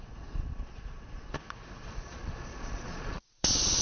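Low microphone handling rumble with a few sharp clicks. After a brief dropout near the end, a loud, steady, shrill drone starts abruptly: a swarm of locusts (cicadas) in the trees.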